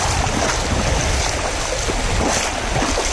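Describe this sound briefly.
Small waves of the incoming tide washing and lapping over a shallow, muddy tidal flat, a dense wash of many small splashes. Wind buffets the microphone with a low rumble.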